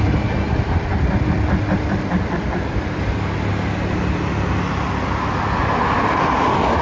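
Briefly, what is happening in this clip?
Small twin-engine propeller plane flying overhead, a steady engine drone that falls in pitch as it passes.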